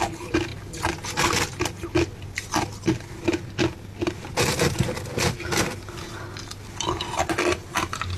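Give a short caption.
Hard ice being bitten and chewed.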